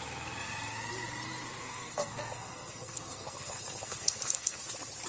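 Hot oil sizzling and bubbling steadily in a wok as dough deep-fries into nan puri, with a few faint clicks.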